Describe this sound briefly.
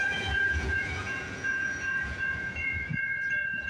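Autorack freight train rolling past, wheels clattering and rumbling on the rails with a steady high-pitched squeal.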